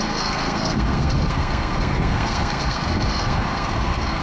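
Fishing boat's engine running steadily at idle.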